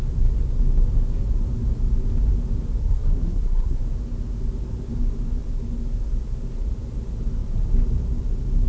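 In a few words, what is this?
car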